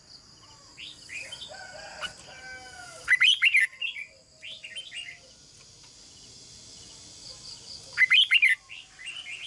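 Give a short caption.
Caged red-whiskered bulbul singing.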